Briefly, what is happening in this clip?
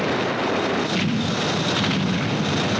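Massed artillery barrage.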